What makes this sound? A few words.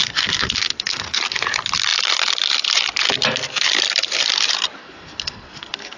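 plastic packaging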